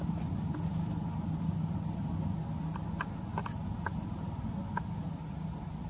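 Outdoor ambience: a steady low rumble under a constant high-pitched insect drone, with a few short, faint chirps a little past the middle.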